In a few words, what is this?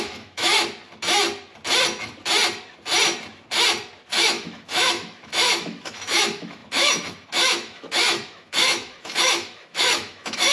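scraping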